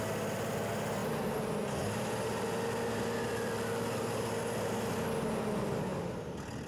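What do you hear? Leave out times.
Deutz-Fahr Agrotron tractor's diesel engine running hard.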